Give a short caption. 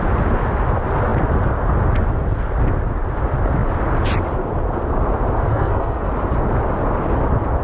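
Whitewater rapids rushing and splashing loudly around a kayak, close on a boat-mounted camera microphone.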